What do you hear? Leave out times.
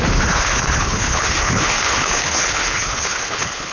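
Wind buffeting the microphone of a camera carried by a downhill skier, mixed with the hiss of skis sliding over groomed snow.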